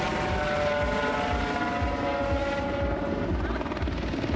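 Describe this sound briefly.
Eurocopter EC120B Colibri helicopter in aerobatic flight, pulling up into a stall turn.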